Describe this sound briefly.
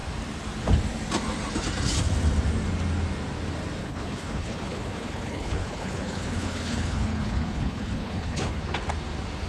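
Motor vehicle engine running close by.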